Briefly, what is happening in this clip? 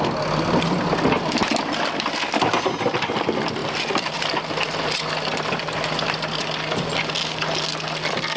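Truck engines idling steadily, with indistinct voices.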